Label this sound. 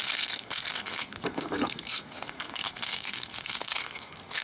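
foil wrapper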